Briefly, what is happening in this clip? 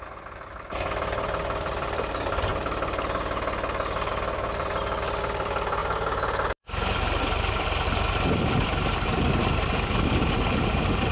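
Powertrac Euro 45 tractor's diesel engine running steadily as it pulls a puddler and leveler through a flooded paddy field. The sound jumps abruptly in level and tone several times.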